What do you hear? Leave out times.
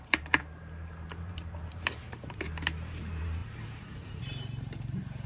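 Wood fire crackling under a clay pot of simmering fish curry.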